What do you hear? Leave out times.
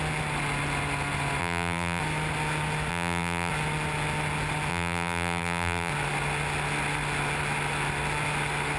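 Radio-controlled model airplane's motor and propeller droning steadily in flight, heard from a camera mounted on the plane, with a constant rush of air.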